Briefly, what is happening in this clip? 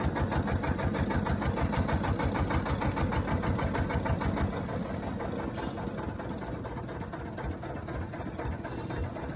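Motor-driven cast-iron roller sugarcane crusher running with a fast, even pulse as sugarcane stalks are pressed through its rollers.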